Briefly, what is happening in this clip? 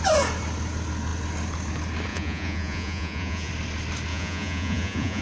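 Logging truck's engine running steadily at low speed on a rough dirt forest road, a low even hum.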